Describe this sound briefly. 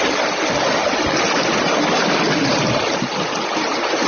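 Sea water splashing and hissing at the surface, a steady rushing wash with no single loud event.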